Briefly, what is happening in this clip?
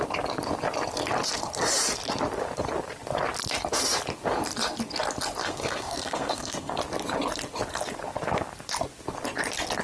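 Close-miked eating: a man slurps Chapagetti black-bean noodles and chews noodles and kimchi, with wet chewing and crunching throughout.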